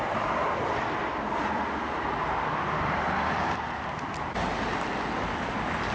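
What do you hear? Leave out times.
City street traffic noise: a steady wash of cars passing on the road.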